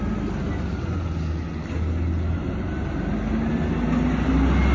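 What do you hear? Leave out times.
Automated side-loader garbage truck running, its engine revving up and down in long swells to drive the hydraulic arm as it lifts and dumps a cart, with a few sharp clanks and the hiss of air brakes.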